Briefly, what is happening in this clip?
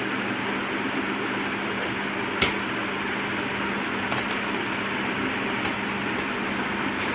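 Plastic and metal parts of an LCD monitor clicking and knocking as it is taken apart by hand.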